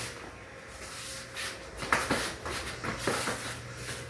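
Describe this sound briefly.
Kickboxing sparring: feet shuffling and stepping on a concrete floor, with blows landing as irregular thuds and scuffs.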